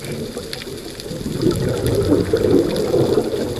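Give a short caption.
Underwater, a scuba diver's exhaled breath bubbling out of the regulator.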